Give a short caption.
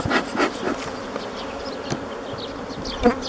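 Honeybees buzzing steadily from an open hive, with wooden knocks and scrapes as frames are pried loose and lifted.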